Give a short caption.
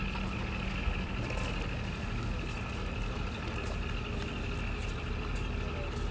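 A steady, low engine drone, with faint distant voices.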